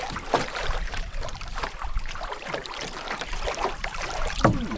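Water splashing and lapping against a canoe as a wooden paddle is drawn through it in side-slip draw strokes, with a low wind rumble on the microphone.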